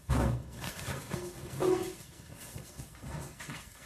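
An elderly man getting up from a chair and shuffling off: a knock about a third of half a second in, rustling of clothes, and a short strained groan around one and a half seconds in.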